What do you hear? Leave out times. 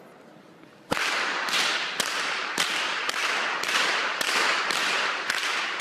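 Two long Aperschnalzen whips cracked overhead by two men in turn.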